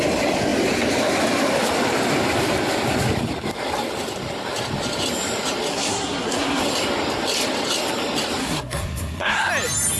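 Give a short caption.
A freight train of container wagons passing at close range, its wheels running loudly over the rails.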